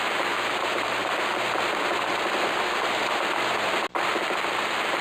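Steady rain pouring with a dense patter, broken by a split-second dropout about three and a half seconds in and cutting off abruptly near the end.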